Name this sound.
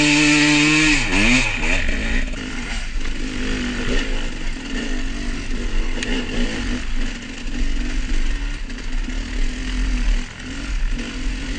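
dirt bike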